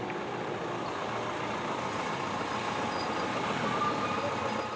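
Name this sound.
road traffic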